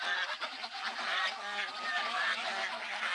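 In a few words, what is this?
goose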